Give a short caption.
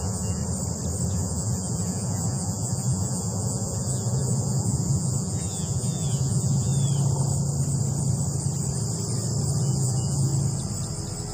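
Steady high-pitched insect chorus of summer outdoor ambience, with a few short bird chirps and a low hum underneath.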